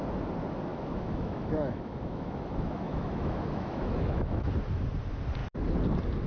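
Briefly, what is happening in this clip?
Surf breaking and washing up the beach, with wind buffeting the microphone.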